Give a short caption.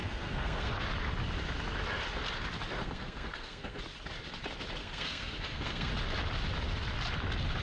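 Wind buffeting the microphone of a camera on a downhill mountain bike running fast down a dirt trail. Tyres run over the ground and the bike rattles and knocks over bumps.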